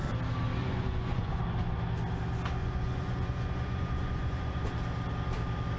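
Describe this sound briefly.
Steady low drone of a crab fishing boat's machinery, its engine and hydraulic pot-hauling gear running, with the hum changing pitch several times.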